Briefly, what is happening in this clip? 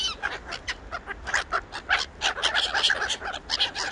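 A flock of gulls, ducks and geese calling over one another almost without pause.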